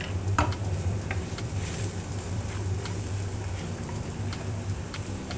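Chopped onion, garlic and ground black pepper sizzling in butter in a frying pan, stirred with a wooden spoon that scrapes and taps the pan in scattered clicks, over a steady low hum.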